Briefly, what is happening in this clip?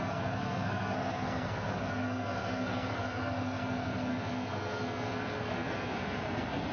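CN freight train passing close by.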